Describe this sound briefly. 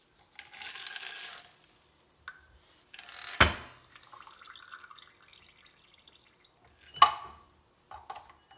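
Manual lever citrus press juicing pomegranate halves: scattered knocks and clanks of the stainless cone and lever, two of them sharp, with juice dripping into a glass measuring cup.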